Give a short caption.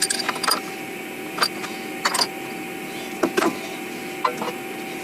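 Scattered light metallic clicks and taps from tools and a steel workpiece being handled at a milling-machine vise.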